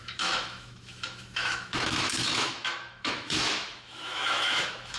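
Steel knocking and scraping as a C-clamp is loosened and set down on a steel plate and a freshly plasma-cut steel strip is picked up: several sharp metallic knocks with ringing tails, the loudest about two and three and a half seconds in, over a low steady hum.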